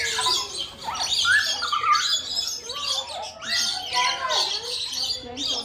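Lorikeets screeching and chattering continuously in shrill, overlapping calls, with people's voices mixed in.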